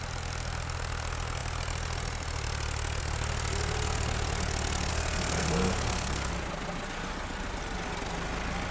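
Massey Ferguson 385 tractor's four-cylinder diesel engine working hard under load, pulling a sand-laden trolley stuck in soft sand. It gets louder over a few seconds, then eases off about six and a half seconds in.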